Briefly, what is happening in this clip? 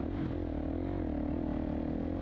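Motocross dirt bike engine revving up and down again and again as the throttle opens and closes.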